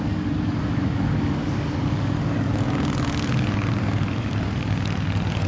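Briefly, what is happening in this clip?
A steady low mechanical drone at an unchanging pitch, like a motor or machinery running.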